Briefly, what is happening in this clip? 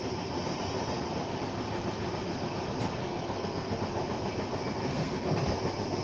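Passenger train running at speed, heard from an open door of an LHB coach.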